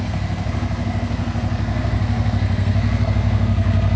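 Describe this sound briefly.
Yamaha MT-07's 689 cc parallel-twin engine idling steadily on its stock exhaust.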